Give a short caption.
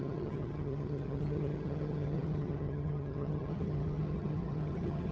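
Cabin sound aboard a Scania N230UD Alexander Dennis Enviro400 double-decker bus under way: its five-cylinder diesel engine running, with road and body rumble.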